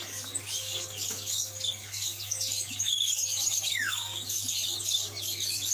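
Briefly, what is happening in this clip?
Many caged songbirds chirping and calling over one another in a dense, unbroken chorus of short high chirps.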